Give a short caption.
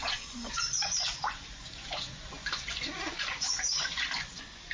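Water splashing and trickling in a plastic basin as hands scoop and pour it over a baby monkey being bathed, with small irregular splashes.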